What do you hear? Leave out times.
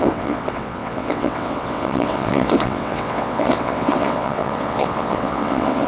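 Footsteps in PVC rubber boots on a stony, gravelly path: uneven crunches and knocks of stones underfoot.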